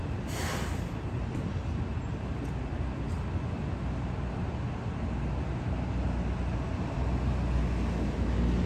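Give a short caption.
Autorack freight cars rolling past in a steady low rumble, mixed with road vehicles driving by close at hand.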